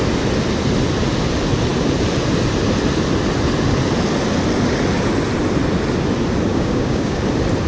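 Heavy ocean surf breaking and washing up a sandy beach, a steady rushing noise.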